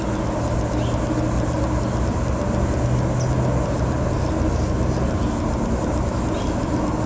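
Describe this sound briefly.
Steady low rumble and hum of distant motor noise, with a few faint, short high bird chirps scattered through it.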